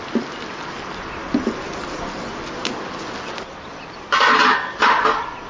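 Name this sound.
chopping knife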